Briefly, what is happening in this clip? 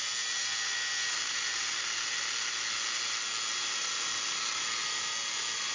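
Makita GA404D cordless angle grinder with a cut-off disc cutting through steel threaded rod: a steady high motor whine.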